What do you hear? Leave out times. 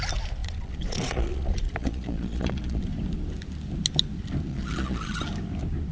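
Low wind and water rumble around a fishing kayak, with scattered small clicks and scrapes of a reel and rod being worked while a hooked fish is played.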